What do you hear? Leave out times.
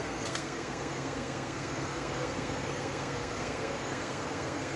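A steady machine hum with rushing air noise, with a few light clicks.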